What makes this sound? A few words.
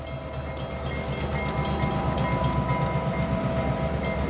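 train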